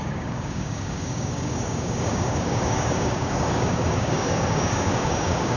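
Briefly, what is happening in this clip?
Airplane flying low, a steady rushing drone that grows louder throughout.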